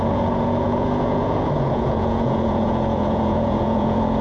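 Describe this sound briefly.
Jr. Slingshot dirt-track race car's engine running hard, heard from the in-car camera.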